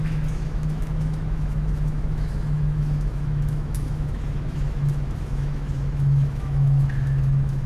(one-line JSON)
{"title": "Punto Franco Nord, house, Trieste, Italy - somewhere inside, drops", "date": "2013-09-11 16:11:00", "latitude": "45.67", "longitude": "13.76", "altitude": "3", "timezone": "Europe/Rome"}